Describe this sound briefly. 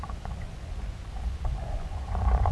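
Underwater noise picked up through a camera housing fixed to a speargun: a steady low rumble of moving water.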